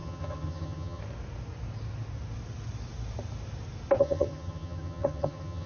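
Knife knocking and tapping on a plastic cutting board while cutting up stingray wing: one sharp knock about three and a half seconds in followed by a few quick taps, with a few lighter ticks elsewhere. Under it a steady low hum and faint high chirping.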